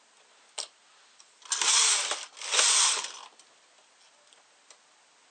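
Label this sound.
knitting machine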